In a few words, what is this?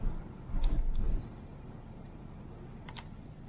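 vehicle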